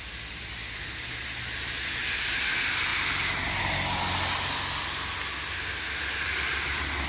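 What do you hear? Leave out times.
A vehicle engine running steadily in the first two-thirds, with cars passing on the street.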